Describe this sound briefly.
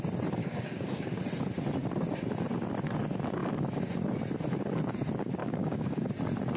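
Freight train of rail tank cars and covered boxcars rolling past: a steady rumble of steel wheels on the rails, with a dense clatter running through it.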